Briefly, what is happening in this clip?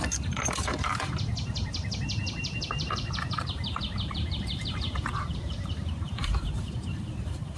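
Irregular clicks, knocks and clatters of the tiller's metal handlebar tubes and plastic handle parts being handled and fitted together.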